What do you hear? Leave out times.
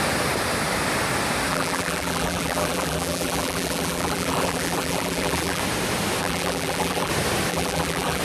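Steady rushing of the tall Velo de Novia waterfall at El Chiflón, a continuous even noise with no breaks.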